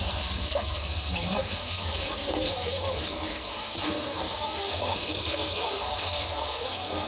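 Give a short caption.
Kitchen faucet running steadily into a sink as a raw chicken is rinsed under the stream by hand, with water splashing off the meat and a few brief sharper splashes.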